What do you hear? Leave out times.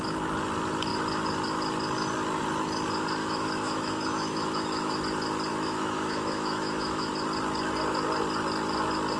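Aquarium pump humming steadily, with water noise around it. A fast, high-pitched ticking runs over the hum and stops briefly a few times.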